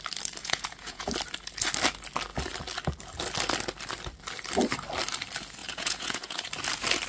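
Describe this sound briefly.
Thin black plastic bag crinkling and rustling as it is handled and pulled open around a figure. A few faint clicks of handling come first.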